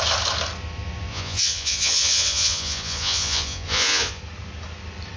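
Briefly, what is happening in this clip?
Dry cat kibble rattling as it is poured from a plastic jar into cat bowls, including a stainless steel one, in a few pours.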